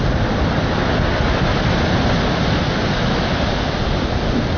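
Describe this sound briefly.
Ocean waves breaking against a stepped seawall and surf washing in, a steady rushing roar that swells louder several times as waves hit, with wind buffeting the microphone.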